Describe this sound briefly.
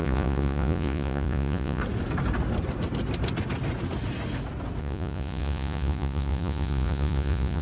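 Automatic car wash working over the car, heard from inside the cabin: a steady rush of water spray and machinery rumble.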